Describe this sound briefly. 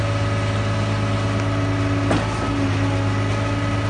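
A heavy engine idling steadily with an even low hum.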